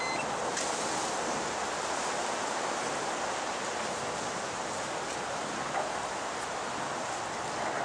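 Steady rustling hiss of wind through reeds and bankside vegetation, with a faint click about a second in and another near six seconds.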